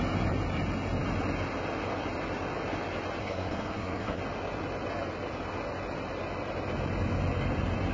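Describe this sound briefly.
Sonalika tractor's diesel engine driving a tractor-mounted mini combine harvester as it cuts and threshes the crop: a loud, steady mechanical din over a deep hum.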